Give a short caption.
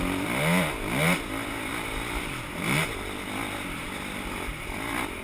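Off-road scramble motorcycles racing round a dirt course, their engines revving up and down as riders open and shut the throttle.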